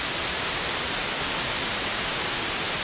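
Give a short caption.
Analog television static: the steady hiss of a TV set picking up no signal.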